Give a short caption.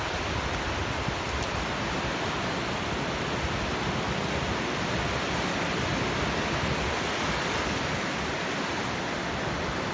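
Ocean surf breaking and washing up a sandy beach: a steady rush of waves and foam.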